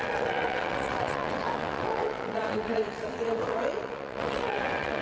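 A dog whining in long, drawn-out high tones, three times, over the steady murmur of a large indoor hall.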